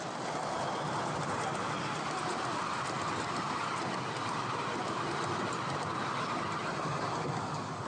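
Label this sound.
steam locomotive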